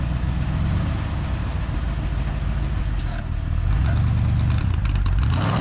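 A 1984 Ford F-150's carbureted 302 V8 running as the truck is driven, the engine getting louder about three and a half seconds in and loudest shortly before the end as it pushes against front brakes that drag from seized calipers.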